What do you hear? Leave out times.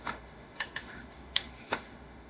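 Plastic spoon knocking against a plate and muskmelon pieces dropping into a mixer jar: a string of irregular light clicks and taps.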